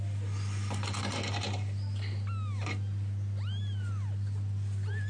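A newborn kitten, about two weeks old with its eyes still shut, gives three short, high-pitched mews, each rising and falling in pitch, calling for its mother. There is a short rustle of cloth about half a second in, over a steady low hum.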